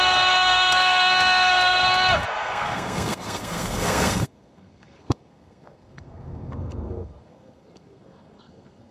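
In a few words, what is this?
horn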